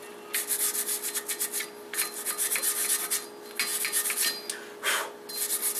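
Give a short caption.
Hand wire brush scrubbing rust and scale off a car's front wheel hub face and lip in quick back-and-forth strokes.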